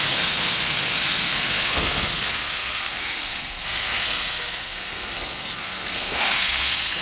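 Steam locomotive venting steam from its cylinder drain cocks as it is reversed: a loud hiss that starts suddenly, eases after a few seconds, then comes back in two more blasts, with a brief low knock about two seconds in.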